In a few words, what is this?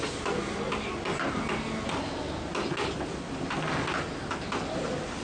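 plastic balls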